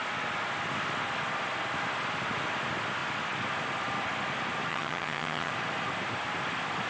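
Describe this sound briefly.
A steady, loud mechanical running noise that keeps an even pitch and level throughout.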